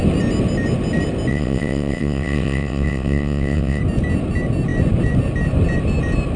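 Wind buffeting the microphone in flight, with a paragliding variometer beeping steadily underneath, about five short high beeps a second, stepping slightly up and then down in pitch. This is the climb tone of a glider rising in lift.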